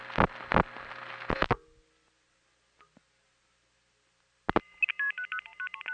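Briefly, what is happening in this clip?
Analog long-distance telephone line.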